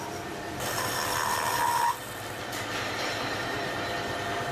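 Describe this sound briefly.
Vertical milling machine running, its spinning form cutter shaping a round brush-handle blank with a steady mechanical hum.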